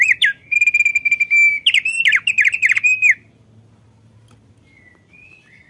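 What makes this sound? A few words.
songbird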